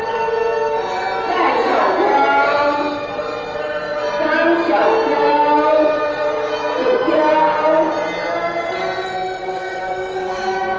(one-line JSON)
{"title": "壯圍番社同安廟, Zhuangwei Township, Yilan County - Inside the temple", "date": "2016-11-18 14:55:00", "description": "Inside the temple", "latitude": "24.73", "longitude": "121.82", "altitude": "5", "timezone": "Asia/Taipei"}